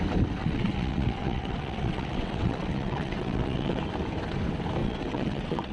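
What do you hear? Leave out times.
Wind buffeting the microphone: an uneven, gusty low rumble with hiss above it.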